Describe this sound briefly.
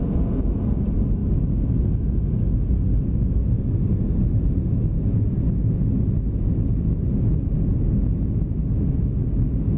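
Cabin sound of a Boeing 737-700 on its takeoff roll: the CFM56 jet engines at takeoff thrust make a loud, steady, deep rumble, heard from a seat over the wing.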